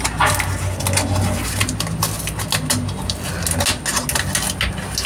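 Brown kraft-paper wrapping and tape on a small package crackling and rustling as fingers pick and pull at it, a run of irregular small clicks and crinkles.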